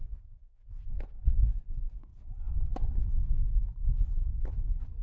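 Tennis ball struck back and forth by rackets in a baseline rally on clay: sharp pops about every one and a half to two seconds, over a low steady rumble.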